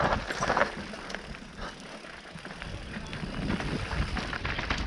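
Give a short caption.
Wind buffeting an action camera's microphone as a mountain bike rides down a rocky trail, with scattered knocks and rattles from the bike and tyres over stones.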